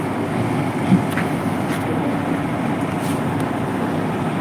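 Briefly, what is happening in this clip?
Steady low rumbling noise with a few faint clicks.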